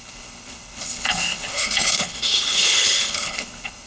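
A plaid flannel shirt rustling as the arms are raised and the hands run over the head, with a few light clicks, starting about a second in over faint room hum.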